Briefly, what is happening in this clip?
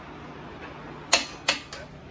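Sharp metallic clicks and clacks of a wrench and socket on the stud nuts of a Ford Super Duty front hub bearing assembly as they are torqued.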